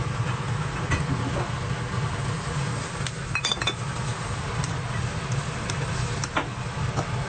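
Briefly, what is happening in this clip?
Fish in broth boiling hard in a wok, under a steady low rumble, with scattered light clinks and knocks of a sauce bottle and a spatula against the pan.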